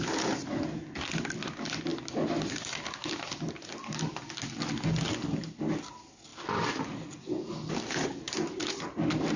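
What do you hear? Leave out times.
Plastic packaging bags and wrap crinkling and rustling in hands while a boxed computer monitor is unpacked.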